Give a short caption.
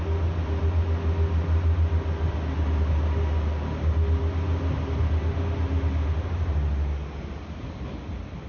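Red JR diesel railcar rumbling as it moves along the platform.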